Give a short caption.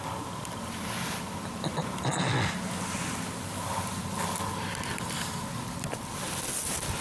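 Handling noise from a hand-held camera.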